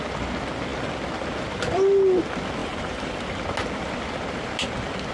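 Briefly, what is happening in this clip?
Steady hiss of rain.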